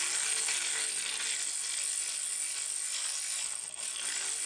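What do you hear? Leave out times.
Cordless ACDelco electric ratchet running steadily.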